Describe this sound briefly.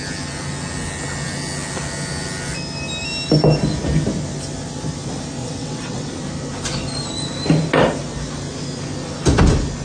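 A Wahl dog clipper runs with a steady hum while clipping the coat.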